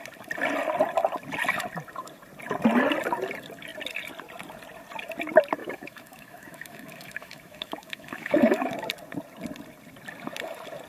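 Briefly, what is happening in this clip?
Water sloshing and gurgling around a camera held in the sea while swimming.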